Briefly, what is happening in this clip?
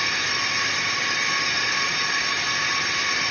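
Pro-Cut on-car brake lathe running, its electric motor turning a Ford F-250's hub and brake rotor while the cutting tips machine the rotor faces. A steady, unchanging whine with several high ringing tones.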